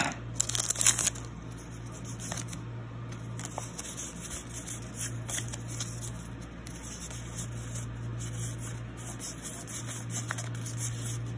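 Foil trading-card booster pack wrapper being torn open, with a few sharp rips in the first second or so. Then soft rustling and sliding as the cards are worked out of the pack and handled, over a steady low hum.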